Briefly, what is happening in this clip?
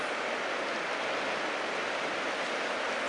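Steady rushing of the Methow River's flowing current, slowly growing a little louder.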